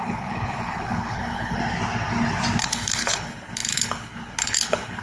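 Chrome combination wrenches clinking and rattling against one another and their rack as they are handled, in four short bursts of rapid metallic clicks over the second half, over a low steady hum.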